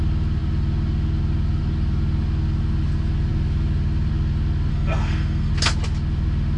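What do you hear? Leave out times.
Semi truck's auxiliary power unit (APU) running steadily with its heater on, a constant low engine drone heard inside the sleeper cab.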